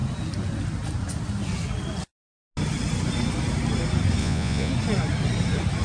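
Steady outdoor background noise with a low rumble and faint distant voices; the sound drops out completely for about half a second a little after two seconds in.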